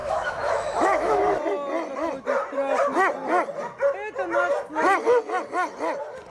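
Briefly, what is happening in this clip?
Many dogs barking and yelping at once, a dense chorus of short overlapping barks with no break.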